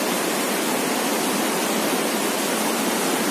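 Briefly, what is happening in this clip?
Swift river rushing steadily over rocky rapids, an even, unbroken water noise.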